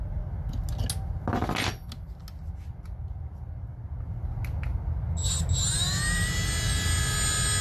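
A few handling clicks and a sharp clack about one and a half seconds in, then a Milwaukee M12 Fuel cordless right-angle die grinder spins up near the end with a rising whine that settles into a steady high whine, running free with an empty collet.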